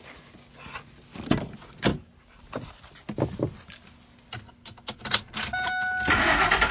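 Footsteps, knocks and key clicks as the driver's door of a 2003 Ford F-150 is worked, then a steady warning chime. About six seconds in, the starter cranks and the 5.4L V8 fires, running with the number-one ignition coil unplugged for a noid-light test of its circuit.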